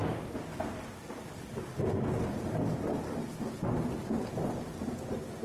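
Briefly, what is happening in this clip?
Thunderstorm.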